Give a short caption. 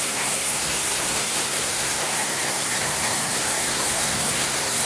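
Heavy rain pouring onto a wet road and brick paving, a steady hiss without a break.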